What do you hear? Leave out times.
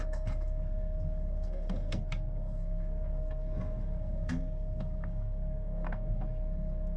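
Steady low rumble with a constant droning tone aboard a sailing yacht under way, with scattered sharp clicks and knocks as a sheet is handled at a cockpit winch and rope clutch.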